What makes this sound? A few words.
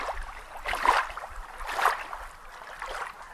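water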